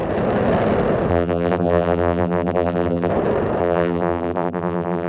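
Space Shuttle Discovery's solid rocket boosters and main engines firing during ascent: a steady, dense rumbling noise.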